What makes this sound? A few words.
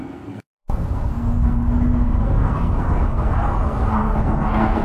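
car engine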